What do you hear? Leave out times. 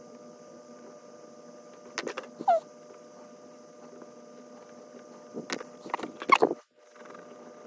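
Pilot Kesarame erasable gel pen drawing on paper.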